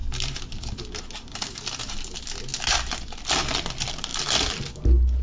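Foil trading-card pack wrapper crinkling and tearing as the pack is opened by hand, with the loudest crackles about two and a half to three and a half seconds in. A dull bump near the end.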